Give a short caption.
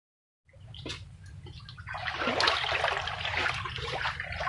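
Hands squelching and groping in thick wet mud, a string of small wet clicks and slaps. After a short break, a steady, louder splashing and sloshing as hands sweep through shallow muddy water.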